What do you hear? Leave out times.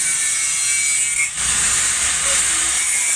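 Electric angle grinder grinding metal on a motorcycle wheel hub, running steadily with a few short dips in level.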